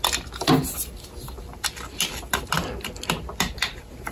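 Irregular light clicks and taps of plastic spark plug wire boots and wire separators being handled and pushed onto the towers of a distributor cap.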